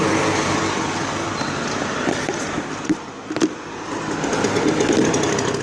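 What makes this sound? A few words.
vehicle engine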